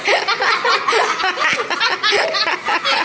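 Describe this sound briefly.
Overlapping people's voices with chuckling and laughter.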